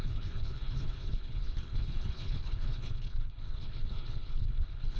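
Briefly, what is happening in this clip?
Mountain cart's wheels rolling fast over a gravel track, a loud continuous rumble mixed with wind buffeting, muffled through a camera's waterproof housing.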